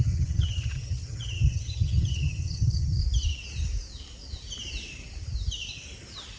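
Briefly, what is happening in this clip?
A bird calling over and over in short, high falling notes, evenly spaced.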